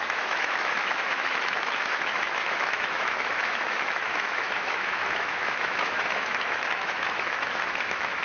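Audience applauding steadily, a dense, even clapping that holds throughout.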